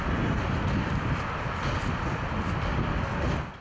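Outdoor street ambience: a steady low rumble of traffic with wind buffeting the microphone, fading out just before the end.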